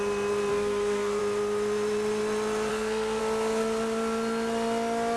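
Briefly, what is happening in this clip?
Renault Clio Cup race car's four-cylinder engine heard from inside the cabin, running hard at high revs.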